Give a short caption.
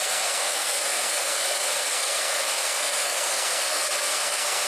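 Hand-held tube firework (tezutsu hanabi) spraying a fountain of sparks with a loud, steady rushing hiss.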